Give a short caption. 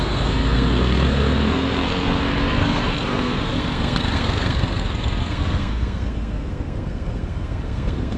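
Motor vehicle engines and road traffic noise, a steady mix with engines swelling and fading as vehicles pass on the road.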